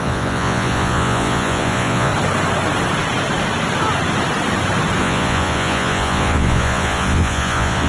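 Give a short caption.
Canada geese honking: a few scattered single calls.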